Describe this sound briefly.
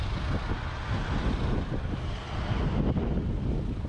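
A road vehicle driving.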